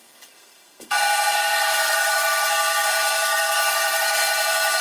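Old metal lathe running, its motor and spindle drive giving a steady, even whine with several pitched tones; it starts abruptly about a second in after a quiet moment.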